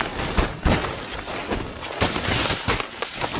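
Irregular crunches, rustles and sharp knocks of someone working on a tent in snow, with one louder knock about half a second in and a longer scraping crunch a little past the middle.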